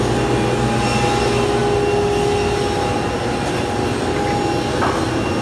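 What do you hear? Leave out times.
Woodworking machinery running steadily: the motor and dust-collection blower of a frame end-bar cutting machine with a gang saw, giving an even drone with a steady whine.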